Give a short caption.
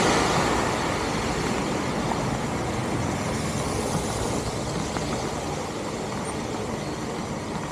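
Steady rain over a flooded street.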